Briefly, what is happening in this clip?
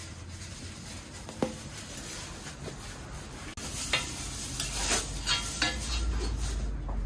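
Metal spatula scraping and tapping on a flat iron griddle, with a faint sizzle of batter cooking.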